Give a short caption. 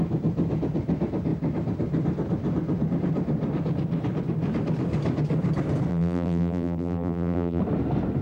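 Great Western 0-6-0 pannier tank steam locomotive working a passenger train.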